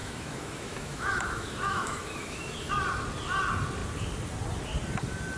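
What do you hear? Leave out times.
Crows calling: four short caws.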